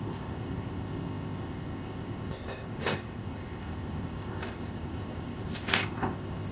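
A few light clinks of dishware on a china plate, the sharpest about halfway through and again a little later, over a steady low mechanical hum.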